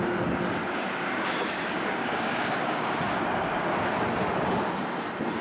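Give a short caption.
Norfolk Southern intermodal train passing close by, led by GE C44-9W and ES44DC diesel locomotives.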